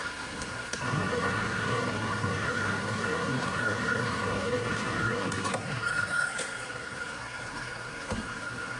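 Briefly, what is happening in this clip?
Commercial planetary stand mixer running with a steady motor whine.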